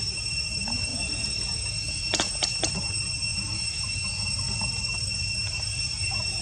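Steady high-pitched insect drone over a low rumble, with a quick cluster of three or four sharp clicks about two and a half seconds in.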